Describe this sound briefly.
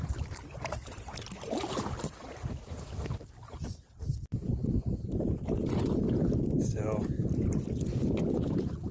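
Wind on the microphone and water splashing around an inflatable packraft as it is paddled across a lake.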